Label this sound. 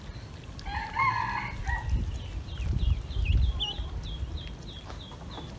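rooster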